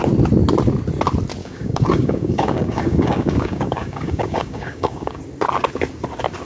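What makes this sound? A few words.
horse hooves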